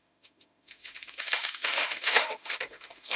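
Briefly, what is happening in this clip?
Hockey card boxes and packs being handled and opened: scattered cardboard taps and rustles.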